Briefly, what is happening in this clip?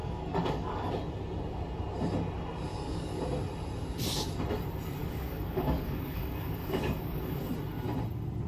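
JR Shikoku 2700 series diesel railcar running along the line.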